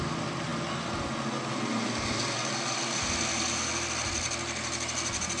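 Metal lathe running, its chuck spinning a steel bar while a twist drill bores into the end of it: a steady machine hum with the grinding hiss of the drill cutting steel.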